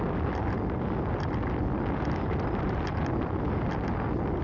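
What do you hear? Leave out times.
Steady wind rushing over the microphone of a camera on a moving bicycle, mixed with the rolling noise of the bike on asphalt, with scattered faint clicks.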